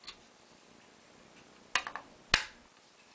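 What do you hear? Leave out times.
Kodak Instamatic 104 camera handled by hand: sharp plastic-and-metal clicks and snaps as its back is opened and closed again.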